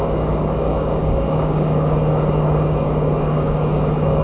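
Steady low drone of vehicles and road noise at highway speed, with an unchanging low hum.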